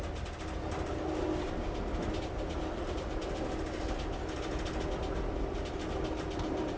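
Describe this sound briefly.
Steady running noise inside a moving Amtrak passenger train: a low rumble from the wheels on the rails under a steady hum.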